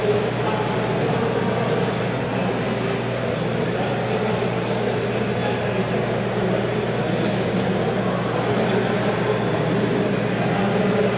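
Steady background noise of a large event hall: a low, even rumble with faint distant voices, and no distinct event.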